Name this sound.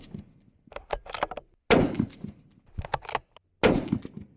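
rifle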